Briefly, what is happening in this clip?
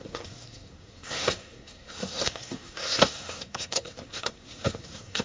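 Bamboo being split and handled by hand: irregular sharp cracks and snaps, some much louder than others, with rustling between them.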